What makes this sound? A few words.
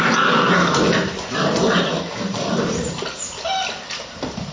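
puppy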